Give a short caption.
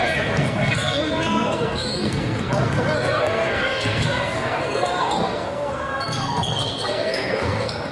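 Basketball game in a large gym.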